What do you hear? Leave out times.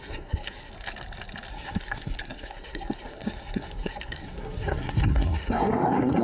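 Muffled underwater ambience picked up by an action camera below the surface, with scattered short clicks and crackles.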